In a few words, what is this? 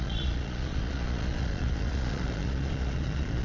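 ambience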